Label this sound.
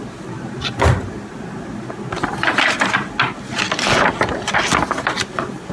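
paper rustling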